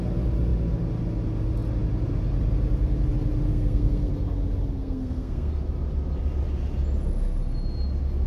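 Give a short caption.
Volvo B7TL double-decker bus running, heard from inside, with its six-cylinder diesel's low drone.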